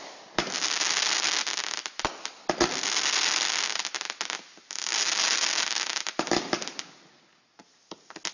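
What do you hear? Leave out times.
A 500-gram consumer fireworks cake, Jake's Fireworks 'Loyal to None', firing shot after shot.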